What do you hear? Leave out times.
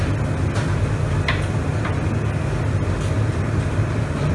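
Steady low machine hum of kitchen equipment, with a few brief scratchy rustles as a hand works in a plastic tub of flour breading.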